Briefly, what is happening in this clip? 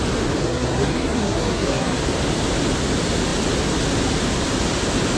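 Steady, even rush of fast river water tumbling over boulders, with a small waterfall running down the rocks.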